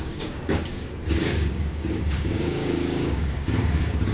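A motor vehicle engine running, with a couple of sharp knocks about a second in.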